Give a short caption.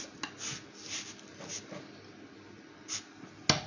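Steel tyre levers clinking, knocking and scraping against a motorcycle's chromed spoked wheel rim as the tyre bead is pried off the rim. The sound is a string of irregular sharp metallic clicks and knocks.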